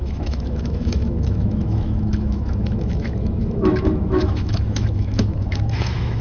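Small gafftopsail catfish flopping on the wooden pier deck: scattered wet slaps and taps on the boards, more frequent in the second half, with one sharp knock near the end, over a steady low rumble.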